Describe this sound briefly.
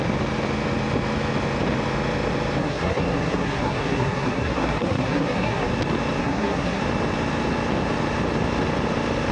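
Motorcycle engine running steadily under way, its pitch drifting gently with road speed, over a constant rush of wind and road noise.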